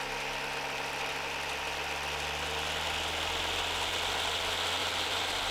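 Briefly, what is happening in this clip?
Black & Decker string trimmer's universal series-wound motor spinning with its nylon line, its whine rising steadily in pitch and getting louder as the supply voltage is turned up toward its 230 V rating and the speed climbs from about 3,700 to 10,000 rpm.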